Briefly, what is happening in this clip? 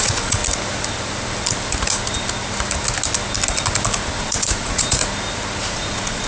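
Typing on a computer keyboard.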